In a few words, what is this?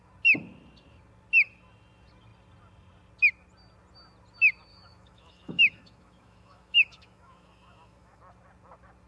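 osprey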